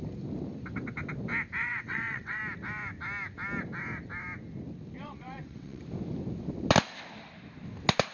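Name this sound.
duck call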